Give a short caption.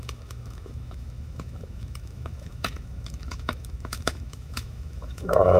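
Irregular crackling and popping from a grill fire with fish cooking on it.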